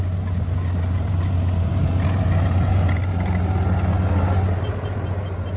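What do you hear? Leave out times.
Kubota DC-70X rice combine harvester running while it harvests, a steady low diesel engine drone.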